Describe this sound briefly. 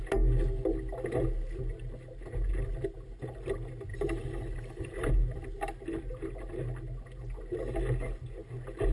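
Small motorboat under way on choppy water: steady engine rumble and water splashing against the hull.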